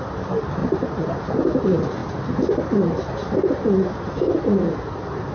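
Valencian pouter pigeon cooing: a run of repeated coos, each falling in pitch, about one a second, starting about half a second in.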